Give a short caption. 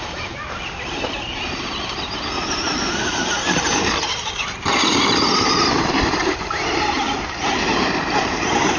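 Brushed electric motor of a Traxxas Stampede RC monster truck whining up and down in repeated bursts of throttle, with its tyres crunching over dirt.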